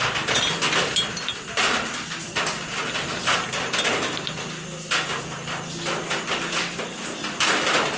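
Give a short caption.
Many light metal clicks and taps as a bolt-on metal heel guard is handled, positioned and screwed onto a motorcycle's frame with an Allen key.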